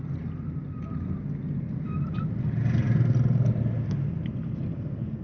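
Steady low rumble of a car driving at low speed, its engine and tyres heard from inside the cabin, growing louder for a moment about halfway through.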